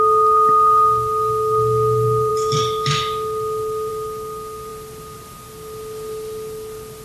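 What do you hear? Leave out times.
Meditation bell ringing out after a strike, one steady tone with a fainter higher overtone, slowly fading away.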